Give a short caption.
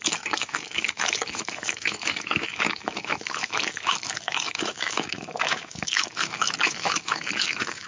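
Close-miked biting and chewing of a glazed roast chicken leg: wet, sticky crackles and smacks of skin and meat being torn and chewed.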